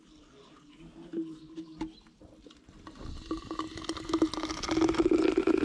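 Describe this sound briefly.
Lightly carbonated drink poured from an aluminium can into a plastic cycling water bottle, gurgling and fizzing.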